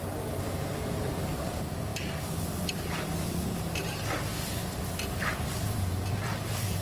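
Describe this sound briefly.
Goat meat stir-frying in a huge pot: a steady sizzle over a low rumble.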